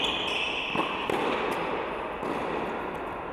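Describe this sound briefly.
Tennis ball struck by racket in a groundstroke rally.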